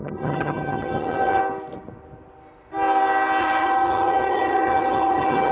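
Diesel locomotive air horn sounding two blasts as the coal train approaches: a shorter blast in the first second or two that fades away, then a louder, longer blast of about three seconds starting halfway in and cutting off near the end. Each blast is a steady chord of several tones.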